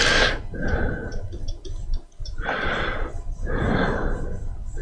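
A person breathing close to the microphone: several soft breaths about a second apart, with a few light clicks between them.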